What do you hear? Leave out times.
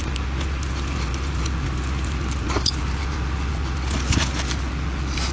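Scattered sharp clicks and clinks of metal hand tools and small hose clamps, with pliers and a flat screwdriver working old green fuel line off a diesel heater's fuel pump.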